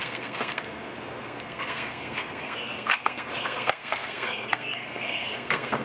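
Scattered light clicks and clacks of metal tongs and a foam clamshell takeout box being handled, over a steady background hiss. The sharpest knocks come about three seconds in.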